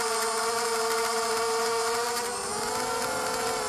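Small quadcopter's four DYS BE1806 brushless motors spinning 5045 propellers, a steady buzzing whine. Its pitch sags about two and a half seconds in and then rises again as the throttle changes.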